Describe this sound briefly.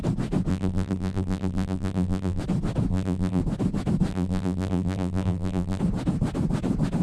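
ASMR mic pumping.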